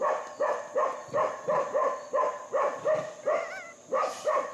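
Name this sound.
animal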